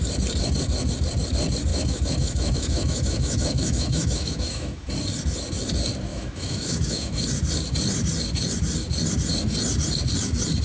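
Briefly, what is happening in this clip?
Steel knife blade drawn back and forth over an 800-grit Venev bonded diamond stone by hand, a steady run of quick light scraping strokes.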